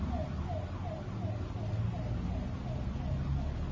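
Plantain pieces frying in hot vegetable oil, a faint sizzle, over a low steady hum. A faint falling tone repeats about three times a second throughout.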